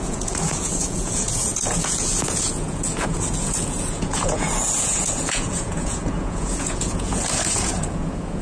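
Paper banknotes being handled and laid out on a table: quiet rustling of the notes with scattered light taps and clicks.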